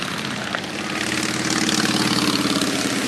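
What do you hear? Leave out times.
Large touring motorcycles, Harley-Davidson cruisers, riding past one after another. Each engine swells as the bike nears and fades as it goes by.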